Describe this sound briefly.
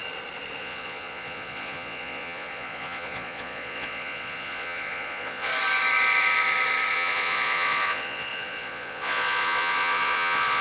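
HO-scale model train's horn sounding the grade-crossing pattern: two long blasts, a short one and a final long one, over the train's steady mechanical running hum.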